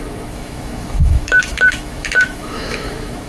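Keypad of a Baofeng BF-18H handheld ham radio beeping at each key press while letters of a channel name are typed in: two short beeps at the start, then three more around one and a half seconds in. A low thump about a second in.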